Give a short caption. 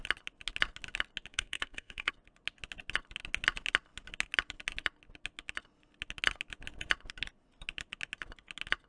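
Typing on a KBDFANS D84 gasket-mount mechanical keyboard with an aluminium plate, lubed and filmed L&F Lavender switches and ASA-profile keycaps: fast runs of keystrokes broken by short pauses.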